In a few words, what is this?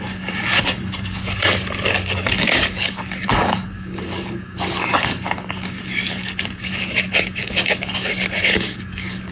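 scissors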